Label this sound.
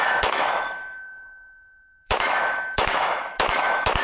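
pistol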